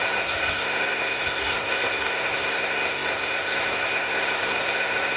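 Heat embossing gun running continuously: a steady rush of blown air with thin, steady high whining tones.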